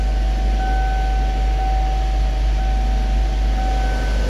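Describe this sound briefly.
A 2007 Kia Sportage engine idling in Park, heard from inside the cabin as a steady low rumble. A thin, high whine comes and goes over it.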